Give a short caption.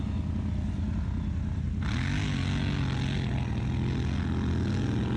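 ATV engines, among them a Can-Am Outlander XMR 850's V-twin, running and revving.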